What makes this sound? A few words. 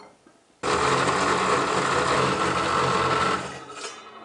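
metal lathe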